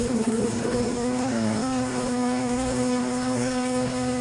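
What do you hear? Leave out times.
DJI Mavic Pro quadcopter's propellers running in a loud, steady whine, heard close up from the camera the drone is carrying.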